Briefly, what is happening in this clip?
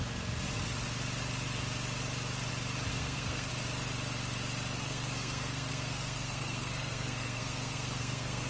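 Toro TimeCutter zero-turn riding mower's engine running.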